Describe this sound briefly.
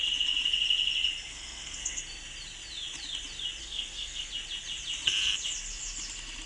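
Caged canaries singing: bursts of fast, high trills and chirps, with pauses between phrases.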